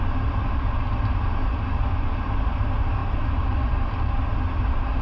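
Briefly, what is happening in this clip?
Light aircraft's engine and propeller drone, with airflow noise, heard inside the cockpit: a loud, steady, deep drone.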